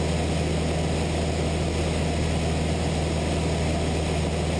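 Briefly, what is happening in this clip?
Light single-engine piston airplane's engine and propeller heard from inside the cockpit: a loud, steady drone at constant power in cruise, with a low hum and cabin noise and no change in pitch.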